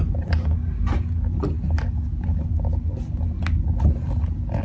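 Irregular clicks, taps and rustles of things and the camera being handled while packing, over a steady low hum.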